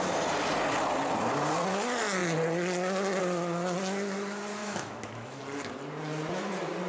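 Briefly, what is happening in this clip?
Rally cars at full throttle on a gravel stage: the engine note rises and falls repeatedly as the drivers shift and lift, over a hiss of tyres on loose gravel.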